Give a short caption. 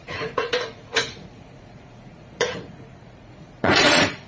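Parts of a ceiling light being handled: its wires, base plate and square frames clicking, knocking and clattering against each other.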